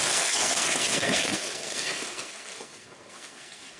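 Clear plastic bag crinkling as it is handled and pulled away. The crinkling is loud for about the first second and a half, then dies down to faint rustling.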